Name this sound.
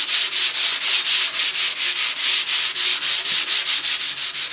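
sandpaper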